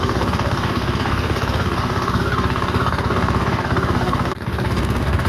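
A fishing boat's engine running steadily underway, with an even, rapid pulse; the level dips briefly about four and a half seconds in.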